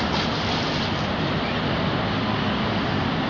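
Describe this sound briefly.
Steady outdoor background hiss with a few brief high squeaks and clicks scattered through it.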